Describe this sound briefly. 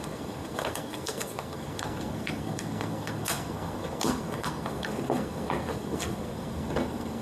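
Hands scrunching a damp cotton T-shirt into a bundle and wrapping rubber bands around it: faint, irregular small snaps and clicks with soft fabric rustling.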